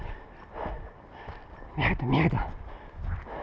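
Footsteps crunching through dry leaf litter and brush at a fast walk, in an irregular run of thuds and rustles. Two louder sounds come close together a little over one and a half seconds in.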